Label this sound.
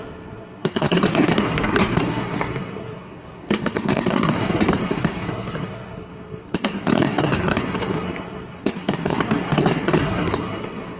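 fireworks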